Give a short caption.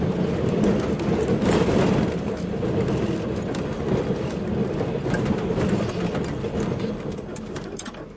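Pickup truck engine running steadily under load while plowing snow, heard from inside the cab, with scattered knocks and rattles throughout.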